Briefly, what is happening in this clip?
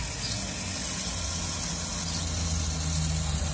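Rotisserie spit turning over a charcoal grill.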